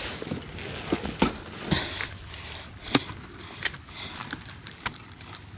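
Handling noise in a plastic fishing kayak: a scattered string of sharp clicks and knocks as a landing net, a fish lip-grip and a landed sheepshead are moved about on the deck.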